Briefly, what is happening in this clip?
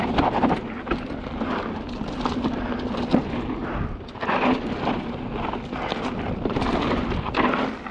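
Kellys Swag 50 mountain bike clattering down a dry dirt trail: tyres on loose dirt and roots, with rapid rattling and knocking from the bike.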